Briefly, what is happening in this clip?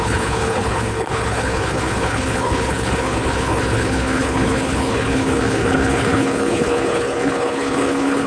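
A motor engine running steadily.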